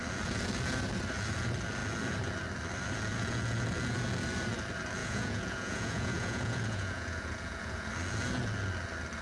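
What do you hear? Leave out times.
O.S. 61 SF two-stroke glow engine on an Ultra Easy Stick RC plane running at low throttle while the plane taxis on grass, heard right up close from a camera mounted on the airframe.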